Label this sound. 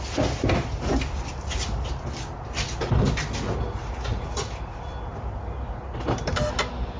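car engine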